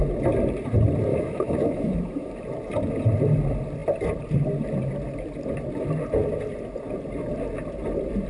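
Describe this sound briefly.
Water against a waterproof action-camera housing.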